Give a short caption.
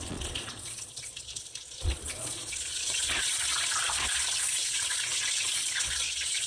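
Shrimp pastelitos sizzling in hot oil in a skillet.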